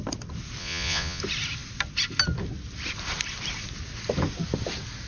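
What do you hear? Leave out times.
Water lapping and splashing against a fishing kayak's hull over a steady low rumble.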